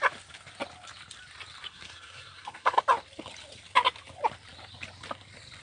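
Chickens clucking while they feed on scattered grain: short scattered calls, busiest from about two and a half to four seconds in.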